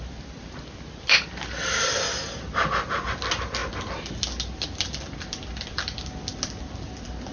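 A boxed perfume being opened by hand: one sharp click about a second in, then a short rustle of packaging and a run of light crackles and clicks as the wrapping and box are handled.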